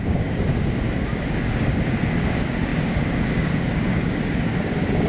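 Go-kart engines idling together, a steady low rumble with a faint steady whine above it.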